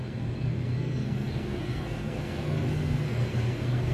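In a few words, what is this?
engine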